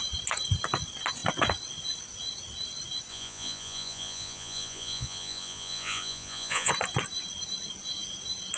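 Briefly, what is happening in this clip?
Crickets chirping steadily in high, pulsing trills, with scattered sharp clicks and knocks.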